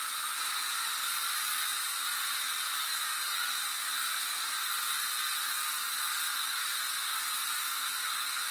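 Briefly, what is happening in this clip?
Aerosol can of disinfectant spray hissing steadily in one long continuous spray, coating the inside of a plastic dog kennel.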